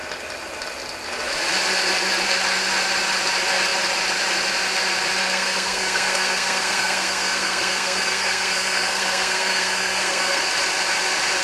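Countertop blender running, blending a thick banana smoothie in its jar: a steady whirring hum that gets louder about one and a half seconds in, holds steady, then stops just before the end.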